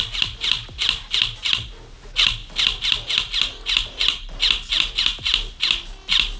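Airsoft electric rifle (AEG) firing single shots in quick succession, sharp cracks about three to four a second, with a brief pause about two seconds in.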